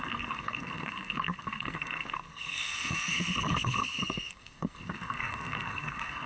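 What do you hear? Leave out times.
Scuba diver breathing through a regulator underwater, about five breaths in a slow, regular rhythm.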